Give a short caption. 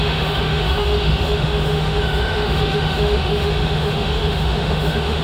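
Airbus A340-600's four Rolls-Royce Trent 500 turbofans at taxi power.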